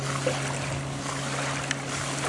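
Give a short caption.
A steady low engine drone that slowly fades, over the wash of lapping water.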